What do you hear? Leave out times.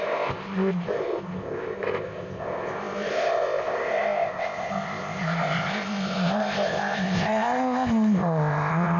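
Rally cars on a gravel stage, engines revving hard, the note climbing and dropping again and again as they shift up through the gears.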